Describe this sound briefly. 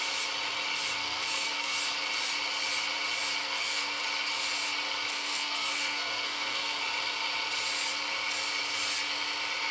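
Small handheld rotary tool running steadily at high speed, its bit grinding a small part in short scratchy passes that come and go.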